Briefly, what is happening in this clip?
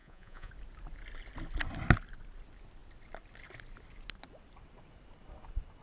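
Seawater sloshing and gurgling around a camera held at the surface against a boat's hull, with scattered sharp knocks and clicks.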